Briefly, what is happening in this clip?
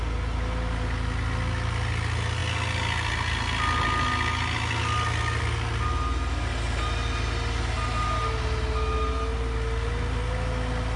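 Cat mini excavator's diesel engine running steadily as it digs, a constant low drone. A backup alarm sounds over it in three runs of short, even beeps.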